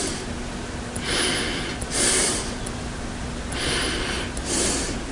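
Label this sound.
breathing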